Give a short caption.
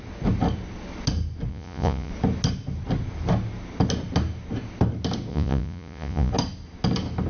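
Steering-cable tube nut being worked tight onto an outboard's tilt tube with large slip-joint pliers.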